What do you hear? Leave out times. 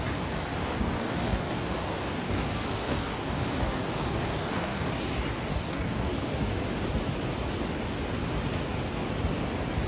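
Steady rushing of a rocky mountain river's rapids, an even wash of water noise that holds without a break.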